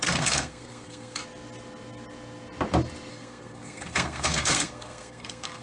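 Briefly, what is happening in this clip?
Plastic clicks and knocks as toner cartridges are unlatched and lifted out of a Brother MFC-L9550 drum unit and set down on a table, in several short clusters over a faint steady hum.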